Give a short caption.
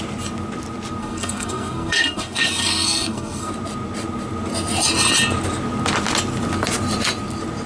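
Light metal clinks and knocks, scattered through the whole stretch, as a piston compression ring is worked back into a Triumph Bonneville T140 cylinder bore to sit it square and the cast-iron cylinder barrel is handled on the bench.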